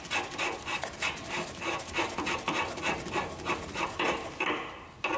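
Rapid metal scraping and clinking of hand work on a motorcycle's fuel petcock as it is worked loose from the gas tank. Two sharper knocks come about four seconds in, then the sound dies away.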